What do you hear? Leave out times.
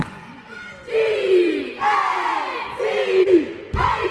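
High school cheer squad shouting a crowd-leading cheer in unison, many voices yelling chanted calls without a break. A few sharp thumps cut through.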